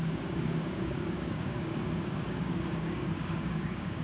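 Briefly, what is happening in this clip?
Steady low engine hum from a motor running at an even pace.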